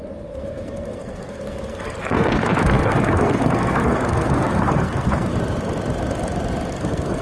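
A thunderclap about two seconds in, a sharp crack that rolls away into rumbling over several seconds, over a steady low hum.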